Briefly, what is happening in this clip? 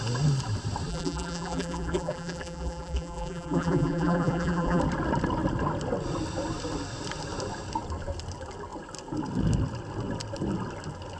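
Scuba regulator breathing underwater: exhaled bubbles rushing and gurgling in three long surges, with a brief hiss of the inhaled breath between them, over a steady underwater hiss.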